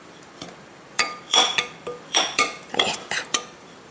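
A metal spoon stirs dry flour in a glass bowl, clinking against the glass about ten times. The clinks start a little over a second in and stop shortly before the end.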